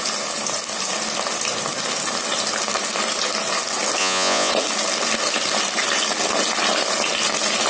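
Breadcrumb-coated onion rings deep-frying in hot oil: a steady sizzle full of fine crackling. It cuts off suddenly near the end.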